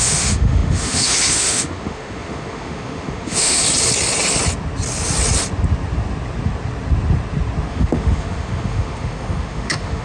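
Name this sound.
spray can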